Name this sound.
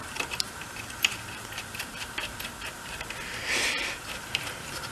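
bolts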